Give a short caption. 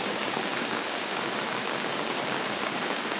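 Steady rain falling on trees and foliage, an even continuous patter with no single drops standing out.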